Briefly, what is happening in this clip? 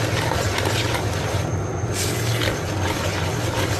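Wire balloon whisk mixing flour into cake batter in a bowl: irregular light ticks and taps of the wires against the bowl over a low steady hum.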